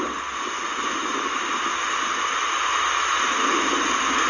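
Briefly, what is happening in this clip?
Steady faint outdoor hiss, like distant rushing water or air, with slow swells in level and no distinct events.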